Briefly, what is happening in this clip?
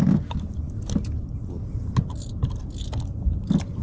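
Fishing pliers working a hook out of a small catfish at the boat's side: irregular short clicks and knocks with a few low thuds, over a steady low rumble.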